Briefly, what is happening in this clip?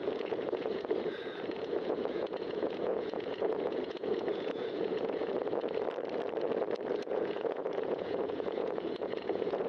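Steady rushing wind and tyre noise on a bicycle-mounted camera's microphone while riding on a paved road, with a few faint clicks.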